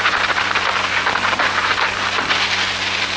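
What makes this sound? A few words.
grass rustling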